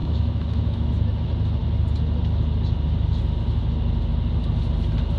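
Interior running noise of a JR Kyushu KiHa 72 series diesel railcar: a steady, loud low drone from the diesel engine and running gear, heard inside the passenger cabin.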